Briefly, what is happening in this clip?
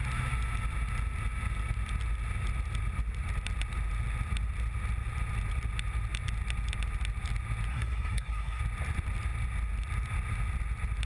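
Honda VFR750's V4 engine running steadily at road speed, with wind rush and scattered light ticks.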